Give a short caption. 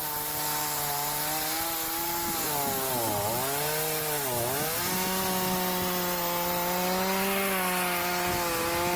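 Kawashima two-stroke chainsaw running at high revs while cutting through a wooden stump, sawdust flying. The engine pitch dips briefly each time the chain bites harder into the wood.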